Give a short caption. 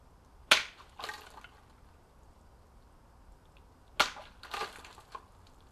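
A homemade short sword slashing through a plastic jug.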